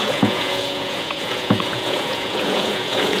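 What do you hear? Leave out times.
Water from a hose splashing onto and through the perforated stainless steel drum of a washing machine as it is rinsed clean, a steady splashing with a few knocks.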